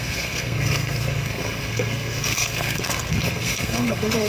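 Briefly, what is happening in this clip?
Narrow long-handled digging spade chopping into dry soil and roots around a tree: a handful of short sharp chops and thuds spread out.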